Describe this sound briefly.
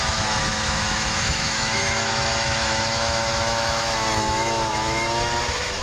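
Gas-powered ice auger running at speed as it bores through thick lake ice.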